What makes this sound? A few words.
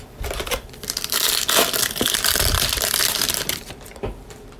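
card pack wrapper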